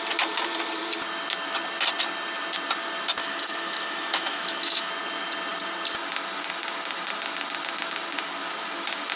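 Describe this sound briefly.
Light metallic clicks and taps of thin steel box-section pieces being handled and set down on a steel welding table.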